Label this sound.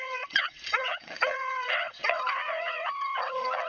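beagle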